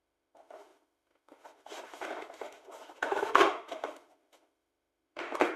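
Cardboard box being handled and shifted about: rustling and scraping for a couple of seconds with a sharper knock in the middle, then another short scrape with a dull thump near the end.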